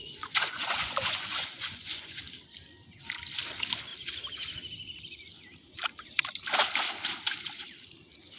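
Water sloshing, splashing and trickling as a mesh ring-net (china net) fish trap is lifted and shaken in shallow water, in several separate bursts with quieter dripping between them.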